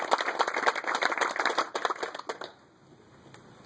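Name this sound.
applause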